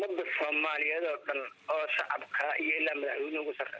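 A person's voice speaking loudly through a narrow, telephone- or radio-like channel, in two long stretches with a short break just before two seconds in.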